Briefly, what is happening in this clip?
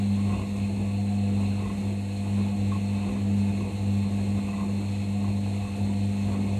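Arçelik 5083 washing machine's drain pump running with a steady mains hum.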